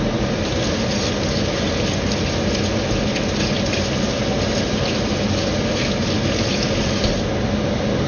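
Kitchen tap running for about seven seconds, starting about half a second in and shutting off near the end, over a steady background hum.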